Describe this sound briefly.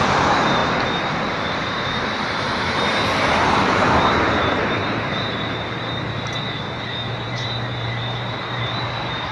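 Cars passing on the road one after another.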